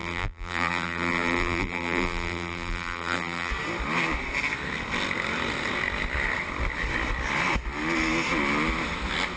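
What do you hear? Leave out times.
Motocross bike engine heard close up through a helmet-mounted camera, revving up and falling off again and again as the rider accelerates out of turns and backs off into the next.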